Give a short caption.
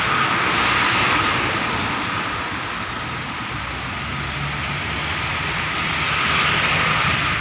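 Town street traffic: a steady hum of cars with vehicles passing now and then, swelling several times.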